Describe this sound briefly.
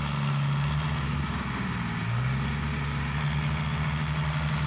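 Tractor diesel engine running hard, pulling a fully loaded sugarcane trailer through soft field soil.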